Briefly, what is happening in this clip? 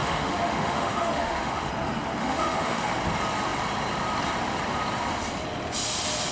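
Fire engine backing into its bay: the diesel engine runs steadily while a reversing beeper sounds in short repeated beeps.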